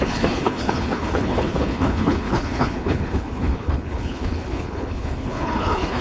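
Double-stack intermodal freight train's well cars rolling past, a loud steady rumble with rapid clicking of wheels over the rail joints.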